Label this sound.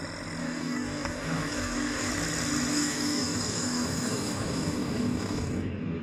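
drone tones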